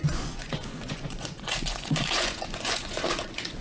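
Foil wrapper of a Panini Chronicles football card pack being torn open and crinkled, faint, in short spells that are loudest about two seconds in.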